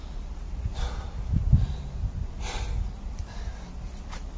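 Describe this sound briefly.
A man breathing hard from a high-intensity kettlebell and burpee workout.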